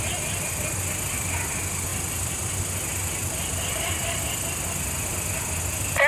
Frog calls, Small ecological pool
Zoom H2n MS+XY